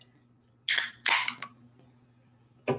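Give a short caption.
Aluminium Olipop soda can handled and opened: a few sharp clicks and cracks of the pull tab.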